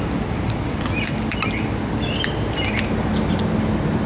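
Small birds chirping now and then. About one and a half seconds in come three or four sharp clicks, a plastic bottle cap being twisted open.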